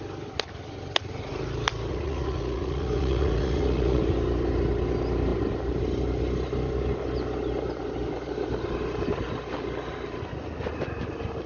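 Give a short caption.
Motor scooter engine running steadily while it is ridden along a street, its pitch wavering a little with speed.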